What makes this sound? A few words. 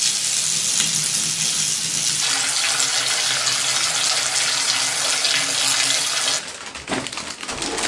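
running water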